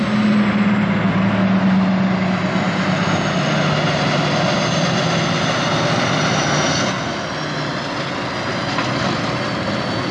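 Diesel engine of a bobtail semi tractor pulling away, a loud steady engine drone with a faint high whine above it. It gets quieter about six and a half seconds in and cuts off abruptly just before the end.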